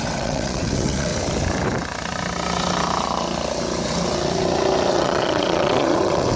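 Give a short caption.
Rotary flat surface cleaner on a hot-water pressure washer running over wet paving slabs: a steady loud hiss and whirr of the spinning spray bar jetting water onto the stone.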